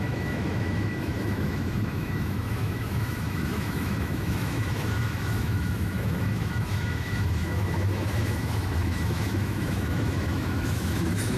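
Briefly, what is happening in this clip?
Double-stack container well cars of a freight train rolling past close by: a steady heavy rumble with the clacking of wheels over the rail, and a thin, steady high squeal from the wheels running through the whole pass.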